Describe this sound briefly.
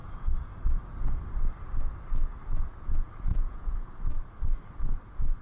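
Walking footsteps jolting a body-worn camera.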